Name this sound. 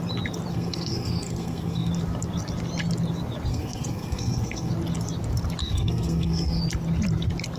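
dog chewing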